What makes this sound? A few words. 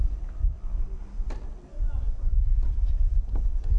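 tennis match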